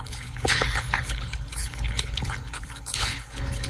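Cane Corso puppies, four weeks old, eating wet raw ground meat from a stainless steel pan: irregular wet smacking, licking and chewing clicks from several mouths at once.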